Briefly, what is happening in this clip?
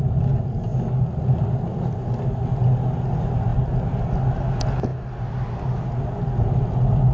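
Steady rushing wind and road rumble on the microphone of a camera riding on a moving bicycle, with faint scattered ticks.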